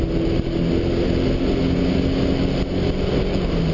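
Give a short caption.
Turbocharged Nissan Bluebird race car's engine heard from inside the cabin at speed, over heavy road and wind noise.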